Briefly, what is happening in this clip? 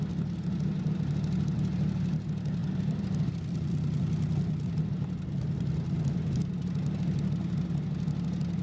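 Rolls-Royce Meteor Mk IVB V12 tank engine, a petrol engine derived from the Merlin aero engine, running steadily on a static display stand, loud and even with little change in speed.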